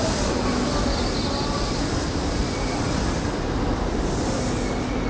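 JNR Class EF65 electric locomotive standing at a station platform: a steady low rumble with a faint constant hum.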